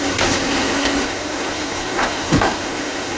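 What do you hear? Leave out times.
Hands working at the back of an open desktop computer case.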